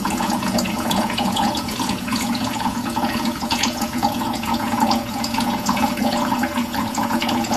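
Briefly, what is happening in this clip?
Kitchen faucet running a thin, steady stream that splashes onto a plate below.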